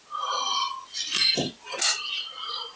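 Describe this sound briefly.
A person settling at a kitchen table: short rasping scrapes.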